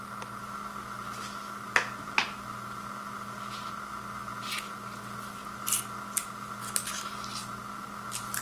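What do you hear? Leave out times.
Steady hum with a paperboard ice cream pint being handled.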